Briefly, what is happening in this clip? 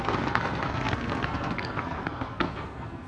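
Fireworks fired in rapid succession from the sides of a skyscraper: a dense, continuous barrage of cracks and bangs.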